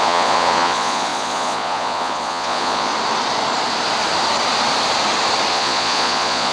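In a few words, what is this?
road traffic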